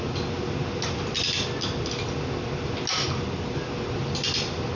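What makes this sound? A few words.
torque wrench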